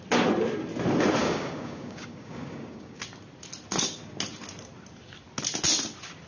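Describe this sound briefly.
Thin sheet-metal cabinet panel banging and flexing as it is pressed and patted into place by hand: a series of sharp bangs.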